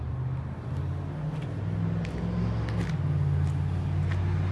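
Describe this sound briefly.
A vehicle engine running with a low hum whose pitch shifts up and down a few times.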